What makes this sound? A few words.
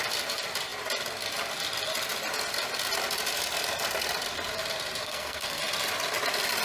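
RC car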